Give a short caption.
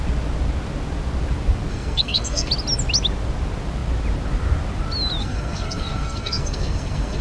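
Small finches chirping and twittering in short, scattered calls: the caged decoy goldfinches and common linnet used to lure wild birds to a clap net.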